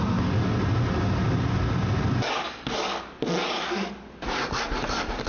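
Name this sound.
wire brush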